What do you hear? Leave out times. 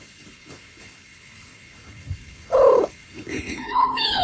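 Domestic cat meowing.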